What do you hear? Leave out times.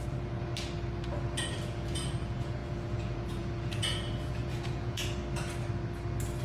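Scattered small clicks, taps and clinks of medical equipment being handled on a stainless-steel exam table, over the steady hum of hospital machines.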